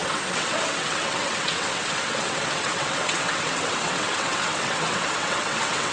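Heavy rain falling steadily on a wet concrete lane, an even hiss with a few sharper drop hits here and there.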